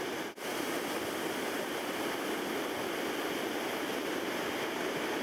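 Steady rushing of the Merced River's white water pouring over granite boulders, with a brief break about half a second in.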